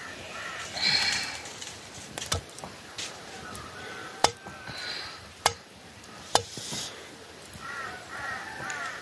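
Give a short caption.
A blade chopping raw meat against a wooden block.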